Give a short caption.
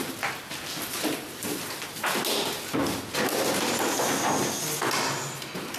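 Irregular knocks, scrapes and rustling of people moving through a rubble-strewn room.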